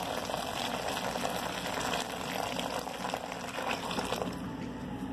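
A steady stream of hot water from a kettle pouring into a pan of simmering chickpeas.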